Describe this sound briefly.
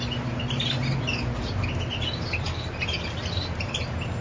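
European goldfinches twittering, a steady stream of many short, high chirps from several birds, over a steady low hum.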